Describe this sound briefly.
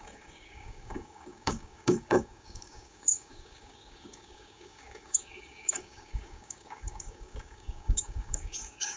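Eurasian nuthatch at a wooden seed tray: sharp, irregular knocks on the wood as it hops about and pecks at sunflower seeds.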